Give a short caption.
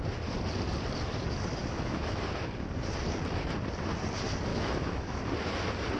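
Steady wind noise on the microphone of a Honda PCX 125 scooter in motion, with the scooter's engine and tyre noise underneath.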